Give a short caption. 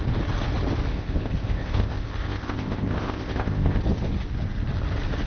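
Mountain bike riding fast down a leaf-covered dirt trail: steady wind rushing over the camera microphone, tyres rolling through fallen leaves, and scattered knocks and rattles from the bike over bumps.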